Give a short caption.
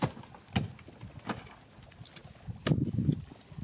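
Ice-axe picks and the crampon points strapped to wooden clogs being driven into steep glacier ice.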